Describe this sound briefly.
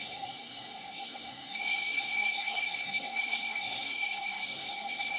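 Small brazing torch flame hissing steadily with a high whistle, heating a copper refrigerator tube joint for brazing.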